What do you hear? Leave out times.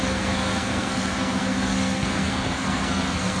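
Hidromek HMK230 H4 crawler excavator's diesel engine running steadily under hydraulic load as it digs and swings.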